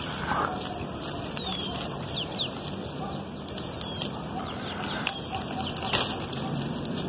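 Birds chirping faintly, with a few light snaps and rustles in the tree's branches as a dry stalk hooked into them is tugged.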